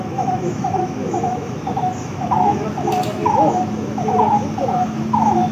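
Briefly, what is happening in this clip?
Animal chirping.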